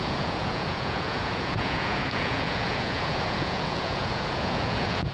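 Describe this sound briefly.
Distant aerial fireworks shells bursting with two sharp booms over the steady wash of surf on the beach.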